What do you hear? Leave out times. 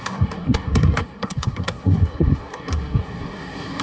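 Irregular clicks, taps and knocks of a screwdriver and wires being worked against the terminals and sheet-metal box of an RV electrical panel, over a steady low hum.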